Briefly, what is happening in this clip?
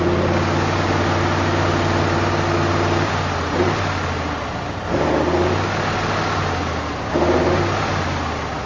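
Tatra 815 6x6 truck's diesel engine revving and labouring under load as it crawls through deep mud, its pitch rising and falling with the throttle and dipping briefly a couple of times. A high whistle rises and falls along with the revs.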